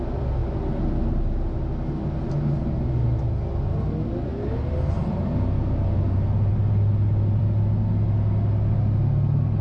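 Caterpillar 950GC wheel loader's diesel engine running steadily, heard from inside the cab. About halfway through, a whine rises in pitch and the engine settles into a stronger, steady drone.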